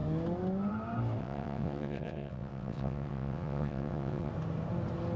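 Turbocharged 2.0-litre four-cylinder engine of a big-turbo MK5 Golf GTI heard from inside the cabin under hard acceleration. Its pitch rises for about a second and a half, drops at a gear change, then climbs again more slowly in the next gear.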